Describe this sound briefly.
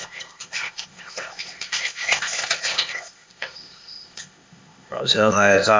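Stiff plastic MRE ration pouches crinkling and rustling as they are handled and opened, with irregular clicks and clinks of items and a knife against a stainless steel compartment tray.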